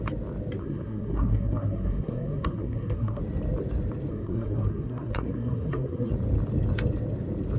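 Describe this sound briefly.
Car cabin noise while driving: a steady low rumble of engine and tyres on the road.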